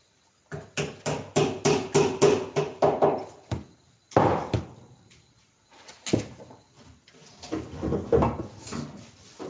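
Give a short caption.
Hand tool knocking and scraping on small blocks of wood, in bursts of rapid strikes with short pauses between: hardened wood glue being cleaned off the pieces.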